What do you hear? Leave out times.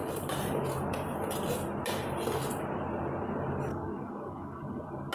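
Steel spoon clinking against a plate and a pressure cooker as whole spices are scraped and tipped into the cooker.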